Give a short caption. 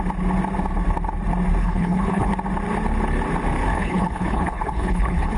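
Land Rover racer's V8 engine running hard under load, heard from inside the cab, its note rising and falling with the throttle over a constant low rumble.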